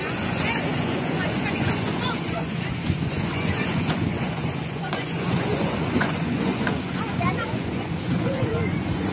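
Wind buffeting the microphone over the steady wash of waves on a shore, with faint voices now and then.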